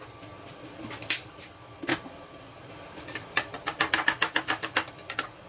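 Metal fork beating eggs in a ceramic bowl, clicking against the bowl: a few scattered taps at first, then a fast, even run of about seven clicks a second past the middle.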